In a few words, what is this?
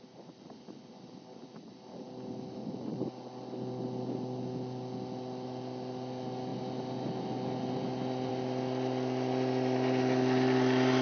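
tractor engine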